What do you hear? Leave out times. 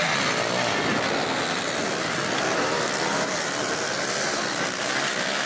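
Several pit bike engines running hard in a race, their overlapping pitches rising and falling as the riders rev and shift.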